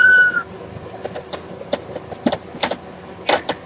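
A kitten's short, high mew just after the start, then a run of faint, irregular clicks and taps from the cats moving about in the pen.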